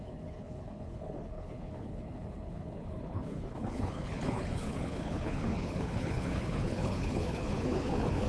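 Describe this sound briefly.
Vespa GTS scooter riding at road speed: its engine and road noise heard from the bike.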